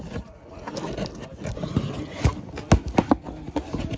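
Cardboard shipping box being handled: rubbing and scraping with a run of irregular sharp knocks, the loudest about halfway through.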